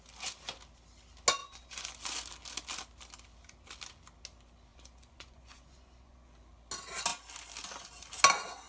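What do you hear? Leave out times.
Baking paper and plastic wrap crinkling and rustling, with scattered sharp knocks and clinks of a metal pizza pan as a grilled cake is handled.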